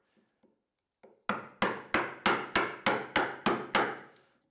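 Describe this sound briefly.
Wooden mallet striking a bevel-edge chisel, chopping waste out of a bridle joint slot in softwood 2x4 timber.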